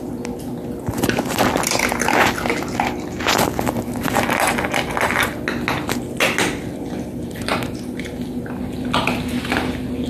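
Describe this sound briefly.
Miniature poodle eating dry kibble from a stainless steel bowl.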